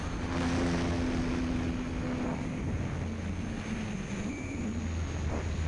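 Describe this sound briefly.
Hexacopter's electric motors and propellers buzzing, heard from a camera mounted on the craft, with heavy wind buffeting on the microphone.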